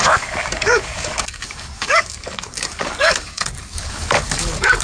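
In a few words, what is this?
dog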